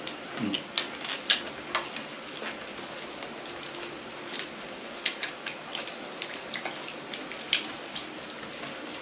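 Eating sounds: scattered, irregular sharp clicks and smacks of chewing blanched baby octopus and blood cockles, over a steady hiss with a faint low hum.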